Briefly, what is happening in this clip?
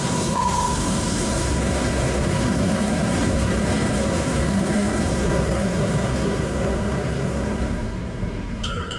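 Small steam locomotive of a sugar-cane field railway standing in steam with a steady hiss and low hum.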